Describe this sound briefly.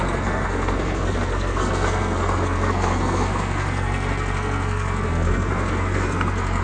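Diesel engine of heavy earthmoving machinery running steadily.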